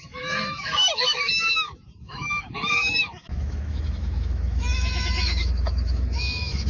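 Goats bleating, several calls one after another. About three seconds in, the sound changes abruptly to a steady low rumble, with two more bleats over it.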